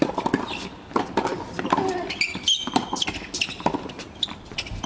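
Tennis being played: rackets striking balls and balls bouncing on the court, a string of sharp knocks at an irregular pace, with a few short high squeaks and faint voices.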